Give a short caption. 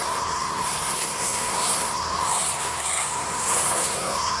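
Flymo Maxi Trim two-stroke petrol strimmer running steadily at high revs while cutting grass. It keeps its speed even in thick growth without bogging down, which shows decent power now that the carburettor has been cleaned and it runs well.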